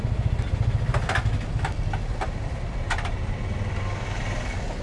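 Steady low rumble of an idling vehicle engine, with a few light clinks of aluminium cake tins being handled and stacked, mostly between about one and three seconds in.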